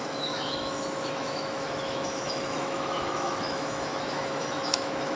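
Outdoor ambience with scattered bird chirps over a steady hum, and a single sharp click about five seconds in.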